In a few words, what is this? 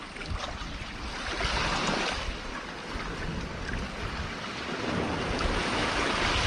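ocean waves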